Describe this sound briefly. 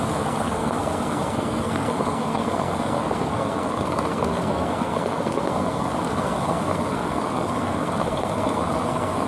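Engines of outrigger fishing boats running steadily, mixed with the wash of surf.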